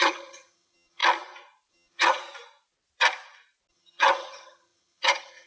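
Countdown timer ticking once a second, six sharp ticks that each die away quickly, counting down the last seconds of a work interval.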